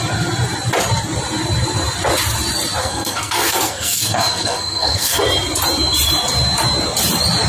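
Irregular metal clicks and knocks of hand work on a motorcycle's front fork and handlebar clamps as the fork tubes are fitted, over a steady low hum.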